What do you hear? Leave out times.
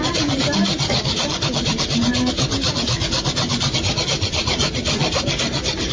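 Fresh ginger being grated on a grater: quick, regular rasping strokes.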